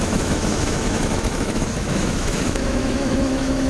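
BMW motorcycle riding at highway speed: heavy wind rush on the microphone over the engine running steadily, with the engine's tone coming through clearer about three seconds in.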